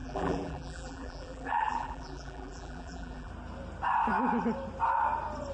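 A dog barking in short bursts: once about one and a half seconds in, then several barks close together in the last two seconds.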